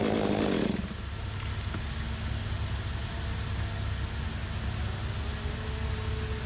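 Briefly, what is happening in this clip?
Chainsaw running at full throttle through a tree trunk, its pitch steady with a few brief rises.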